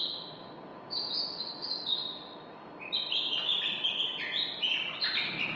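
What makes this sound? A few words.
bird calls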